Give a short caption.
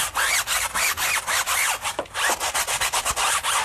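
Handheld tyre brush scrubbing a foam-covered rubber tyre sidewall in quick back-and-forth strokes, a steady scraping with small squeaks, as the foaming tyre cleaner is agitated.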